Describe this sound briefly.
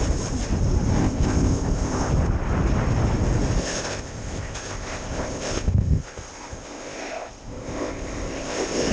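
Wind rushing and buffeting on the microphone of a camera carried by a skier at speed.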